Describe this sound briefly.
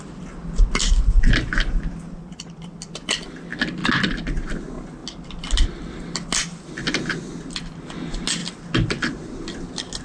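9mm reloaded cartridges being pressed one at a time into a pistol magazine: a series of short, sharp clicks at uneven intervals.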